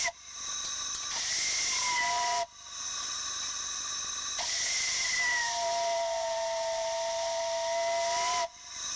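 Brass steam whistles on a steam manifold blowing a series of blasts over a loud hiss of escaping steam. There is a short blast, then one of about two seconds, then a long one of about five and a half seconds in which a high tone slides down and two lower tones take over. Each blast stops abruptly.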